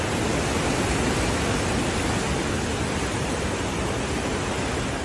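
Churning floodwater rushing in a fast, swollen river, a steady loud rush that fades out at the very end.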